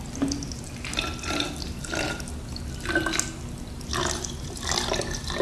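Water poured in a thin stream from a plastic pitcher into a plastic bottle holding rocks, faintly trickling and dripping.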